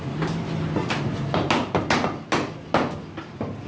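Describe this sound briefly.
Butcher's cleaver chopping mutton.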